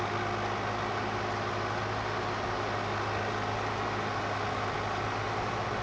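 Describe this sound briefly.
Swaraj 855 FE tractor's three-cylinder diesel engine running steadily, a low, even hum with the loaded trolley hitched behind.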